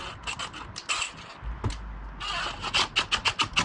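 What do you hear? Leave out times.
Cordless screwdriver working a bolt on a motorcycle handguard mount: scattered sharp clicks and a short scrape.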